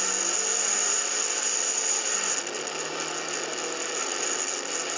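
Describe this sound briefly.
Onboard sound of a Formula Junior single-seater race car at speed.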